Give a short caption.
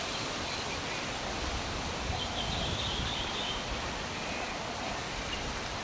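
Birds chirping faintly now and then, short high calls and brief trills, over a steady outdoor background hiss.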